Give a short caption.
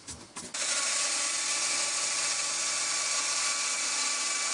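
Hand sawing into hardwood with a Japanese pull saw, cutting a kerf along a crack: stretches of steady rasping strokes, runs of quick short strokes, and quieter scraping and handling of the wood between cuts.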